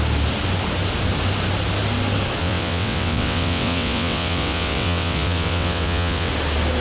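Waterfall rushing as a steady, even hiss, with a low rumble underneath.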